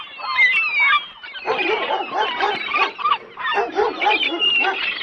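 A clamour of many overlapping animal calls. Higher, chirping calls come first, and denser, lower calls join in about one and a half seconds in.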